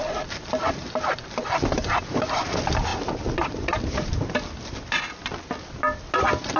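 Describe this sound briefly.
A wooden spoon scraping and knocking food out of a metal frying pan into a metal pot, in irregular scrapes and taps.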